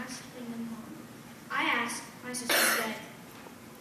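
Brief stretches of a person's voice, then a single loud cough nearly three seconds in.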